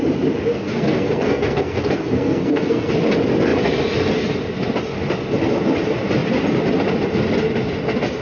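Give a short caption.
Electric multiple-unit train passing close by.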